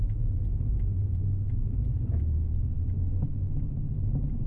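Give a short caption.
A car driving: steady low engine and road rumble.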